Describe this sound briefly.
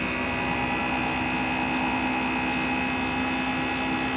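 Bryant Evolution heat pump outdoor unit running steadily, a constant hum of several steady tones from its compressor and fan while it is being charged with R-410A refrigerant.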